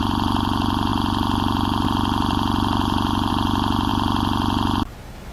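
Film projector running: a fast, even clatter of the film mechanism that cuts off suddenly about five seconds in.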